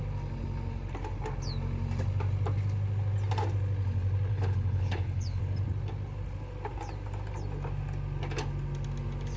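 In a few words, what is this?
excavator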